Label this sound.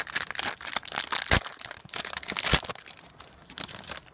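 card pack wrapper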